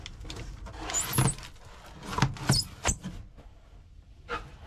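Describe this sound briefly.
Handling noise from a large cardboard-boxed condensing unit being slid across a van's cargo floor and onto a hand truck: irregular knocks, thumps and scrapes.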